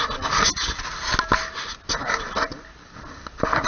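Footsteps crunching and scraping through dry fallen leaves, irregular. Sharp knocks twice about one and a half seconds in and once more near the end.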